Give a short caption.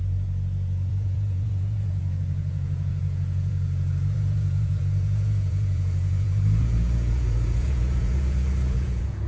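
Rapid, even clicking of a canal lock's paddle-gear ratchet as a windlass winds the paddle up, over a low rumble.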